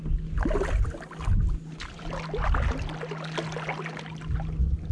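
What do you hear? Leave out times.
Kayak paddle strokes through calm water.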